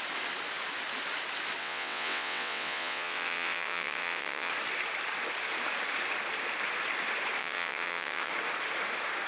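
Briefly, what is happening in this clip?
Muddy floodwater rushing down a channel, a steady roar of moving water.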